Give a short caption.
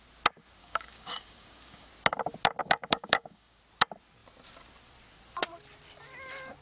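Knife chopping food: irregular single strokes.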